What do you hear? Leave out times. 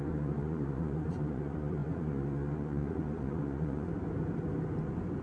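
Steady, loud drone inside the cabin of an Airbus A320neo in flight: engine and airflow noise, deep and unchanging, with a low hum.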